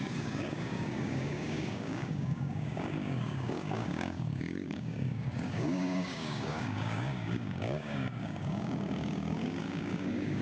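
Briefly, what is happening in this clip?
Motocross dirt bike engines running around the track, their pitch rising and falling repeatedly as the riders work the throttle, with people's voices mixed in.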